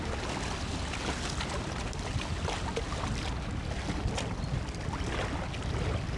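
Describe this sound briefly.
Lake water lapping and splashing in a steady hiss.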